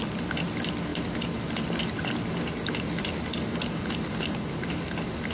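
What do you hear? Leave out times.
Cat lapping water from a shallow dish.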